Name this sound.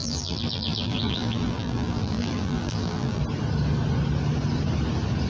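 bird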